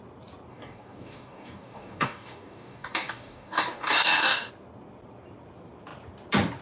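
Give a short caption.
Wooden kitchen cabinets being rummaged.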